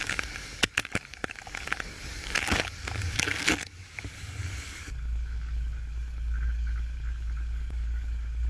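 Water splashing and spraying over the camera housing in a boat's wake, a rough rushing noise with sharp cracks of droplets hitting the lens. About four and a half seconds in it cuts to a steady low engine hum.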